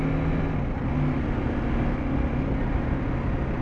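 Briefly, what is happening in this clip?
BMW G310 GS's single-cylinder engine pulling steadily while riding, heard from the rider's seat over wind rush.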